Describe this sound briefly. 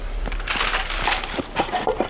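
Dry twigs and small branches being snapped by hand for kindling.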